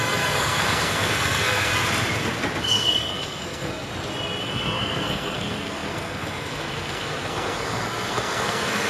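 Busy street ambience: steady traffic noise with voices in the background, and a short high-pitched tone about three seconds in.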